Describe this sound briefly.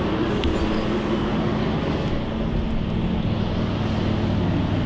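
Car driving on the road: a steady engine hum under constant road noise.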